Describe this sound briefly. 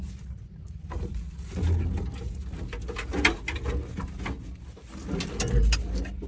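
Clicks, knocks and rustling of a new wiring harness in corrugated plastic conduit being handled and pushed through an excavator's cab floor, over a steady low hum.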